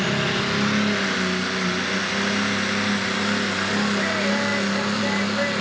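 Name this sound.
tractor engine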